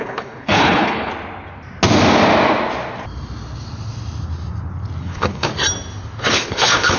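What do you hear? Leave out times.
A hammer striking a hole punch against a steel mounting plate held up under a car.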